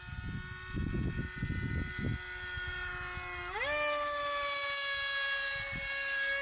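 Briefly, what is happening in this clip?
Brushless electric motor and 7x5 propeller of a depron foam RC Su-37 model whining steadily in flight.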